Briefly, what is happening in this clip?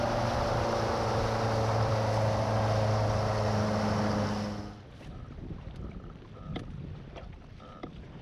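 Fishing boat's outboard motor running at speed, with water and wind rushing against the microphone.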